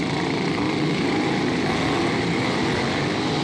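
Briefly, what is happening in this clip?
A pack of racing riding lawn mowers, their small engines running hard together in a loud, steady drone.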